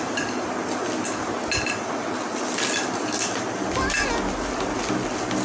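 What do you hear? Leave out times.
Crispy fried dory fish skin snacks shaken out of a foil-lined snack pack into a glass bowl, with a metal spoon used to scoop them out. A series of sharp clinks as the pieces and the spoon hit the glass, several of them ringing briefly.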